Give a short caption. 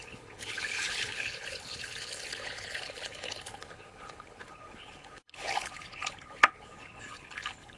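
Wooden spoon stirring thick chicken curry gravy in a clay pot: wet, squelching liquid sounds with occasional sharp knocks of the spoon against the pot.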